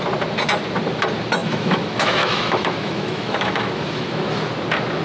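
A UTV rear storage box being handled and lifted off its mounting plate: a string of irregular knocks, clicks and rattles as the box and hardware bump against the frame.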